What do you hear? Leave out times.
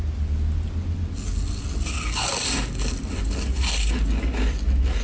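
Bites crunching into a sheet of frozen foam ice, with chewing in between.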